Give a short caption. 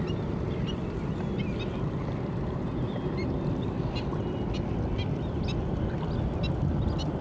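Waterbirds calling: many short, high calls scattered throughout, over a steady low rush of water and wind at the shore.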